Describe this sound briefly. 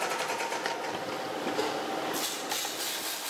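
Workshop machinery running with a steady mechanical hum, broken several times by short bursts of high hissing.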